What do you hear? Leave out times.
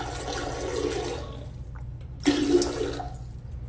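Toilet flushing.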